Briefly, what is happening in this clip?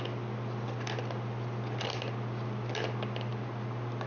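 Irregular light clicks and knocks of hand-tightening the nut onto a tire valve fitted through the wall of a 2-inch PVC pipe, the pipe being handled and turned on a wooden bench, over a steady low hum.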